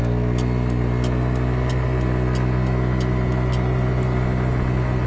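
Kymco Agility 50 scooter's small carbureted 50cc engine accelerating, its pitch rising for the first half-second and then holding steady at cruising speed. A light, regular high ticking, about three times a second, runs under it and fades out around three and a half seconds in.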